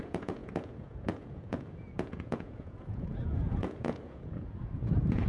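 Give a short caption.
Fireworks display: many sharp bangs and crackles of bursting shells, often in quick runs.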